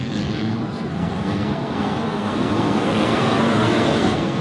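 A pack of dirt bikes racing, several engines revving and changing pitch over one another. The engines get louder about three seconds in as the bikes close in.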